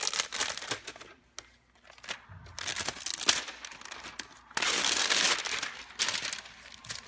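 Clear plastic sleeve crinkling and rustling as it is peeled off a laptop, in irregular bursts, the longest and loudest about five seconds in.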